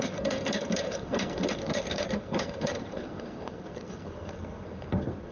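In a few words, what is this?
hive frames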